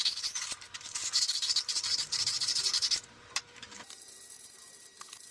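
Emery paper rubbed back and forth over copper pipe by hand, a scratchy hiss in quick repeated strokes, cleaning the copper bright for soldering. The rubbing stops about two and a half seconds in, followed by a click and only faint handling noise.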